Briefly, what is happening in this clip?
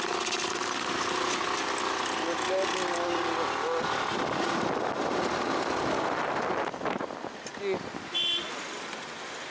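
Wind rushing over the microphone and a Suzuki scooter's engine running while riding along a road.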